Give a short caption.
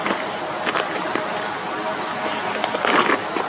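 Insects keep up a steady high, thin whine in the forest. Several sharp clicks and brief rustles sound over it, a few of them quite loud, typical of animals moving on dry leaves and ground.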